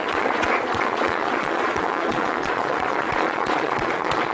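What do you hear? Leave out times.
Large audience applauding at length.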